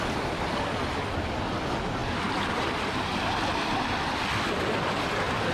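Small sea waves lapping and washing up onto a fine-pebble shoreline in a steady hiss, with one wash coming in louder about five seconds in. Faint voices of bathers lie underneath.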